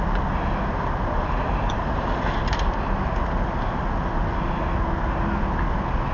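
Steady outdoor background noise, a low even rumble, with a few faint clicks.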